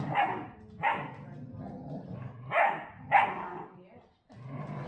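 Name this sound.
dog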